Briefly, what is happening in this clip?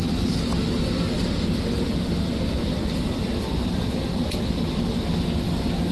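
Steady low rumble of aircraft cabin noise inside an Airbus A380.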